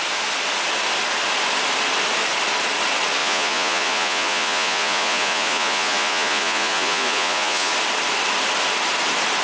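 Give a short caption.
Steady loud rushing noise of factory machinery around a high-frequency plastic welding machine, with a few faint clicks and knocks.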